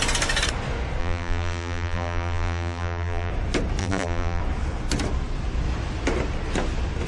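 Assembly-line fastening tool ratcheting in a rapid run of clicks for about a second, then a handful of sharp metallic clicks and clinks from tooling and fixtures, over a steady low factory hum.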